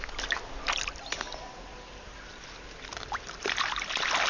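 Feet wading through shallow water with a few small splashes, then from about three and a half seconds in water pouring and dripping off a net yabby trap as it is lifted out of the waterhole.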